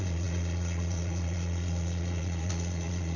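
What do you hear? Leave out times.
Aquarium filter pump running.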